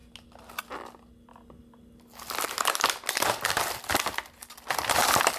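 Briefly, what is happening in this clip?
Clear plastic clamshell food pack crinkling and crackling as it is handled, turned over and opened, in about five irregular bursts.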